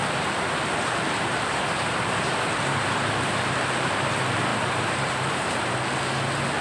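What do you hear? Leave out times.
Heavy rain falling onto standing floodwater, a steady dense hiss of drops splashing on the water surface.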